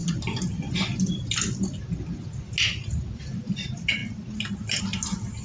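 Eating sounds: chewing with scattered wet mouth clicks and smacks as fufu and stew are eaten by hand, the sharpest click about two and a half seconds in.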